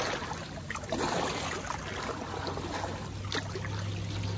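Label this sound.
lapping water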